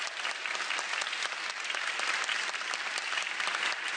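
Audience applauding steadily, a dense patter of many hands clapping at the end of a presentation.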